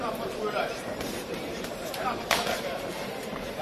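Indistinct shouting and calls from people around a kickboxing ring, over the hum of a large hall, with one sharp smack about two and a half seconds in.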